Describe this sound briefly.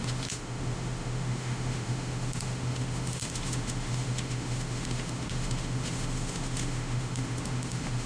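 Eurasian red squirrel gnawing a mountain pine cone: irregular sharp clicks and crackles as it bites and tears off the cone's scales, coming in scattered clusters over a steady low hum.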